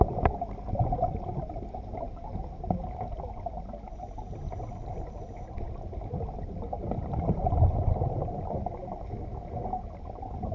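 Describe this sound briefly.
Muffled underwater sound through a camera housing at a shark-cage float: water surging and sloshing over a steady hum, with a few sharp knocks and heavier surges.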